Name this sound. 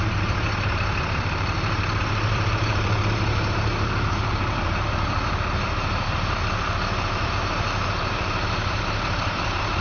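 bus engine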